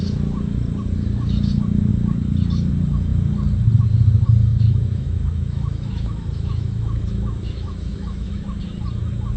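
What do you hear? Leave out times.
Rural outdoor ambience.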